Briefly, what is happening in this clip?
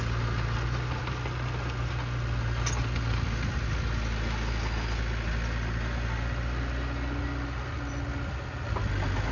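Small crawler bulldozer's diesel engine running steadily as the dozer pushes soil.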